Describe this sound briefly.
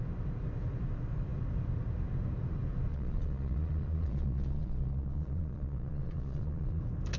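Car in motion with a steady low road and engine rumble.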